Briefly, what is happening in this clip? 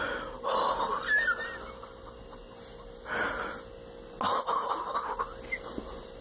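A person breathing hard in uneven bursts of gasps and exhales, shaken after a sudden fright.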